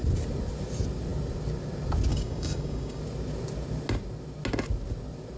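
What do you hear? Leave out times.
Hands handling objects at a desk.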